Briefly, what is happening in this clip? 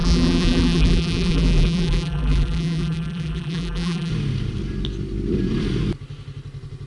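Sport motorcycle engine under way with wind rush.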